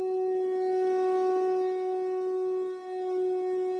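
A wind instrument blown in one long, steady note with a noisy, breathy edge, dipping briefly about three seconds in and then carrying on.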